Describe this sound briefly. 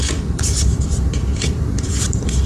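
Paper and cardstock album inserts and a photocard being slid out and handled by hand: a series of short rustles and scrapes.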